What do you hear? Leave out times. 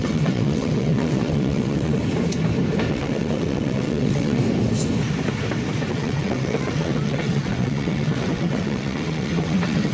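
Passenger train coach running along the track, heard from an open window: a steady rumble of wheels on the rails.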